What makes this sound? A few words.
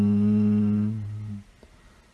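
humming voice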